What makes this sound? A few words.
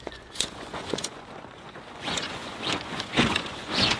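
rain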